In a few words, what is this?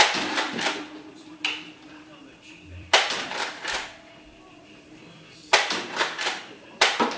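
toy blaster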